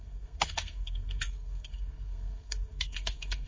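Computer keyboard keys clicking as a short word is typed, in two quick runs of keystrokes with a pause of about a second between them.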